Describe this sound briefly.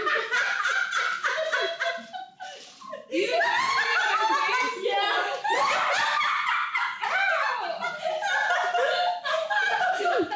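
Several people laughing and talking over one another.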